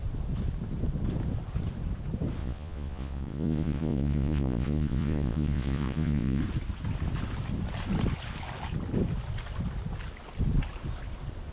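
Gusty wind buffeting the microphone, strongest a few seconds in, over small wind-driven waves lapping at a lake shore.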